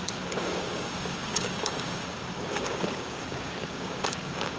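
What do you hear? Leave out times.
Small metallic clicks and ticks of screws being turned by hand and a 3.5-inch hard drive shifting in a steel drive bracket, scattered and faint.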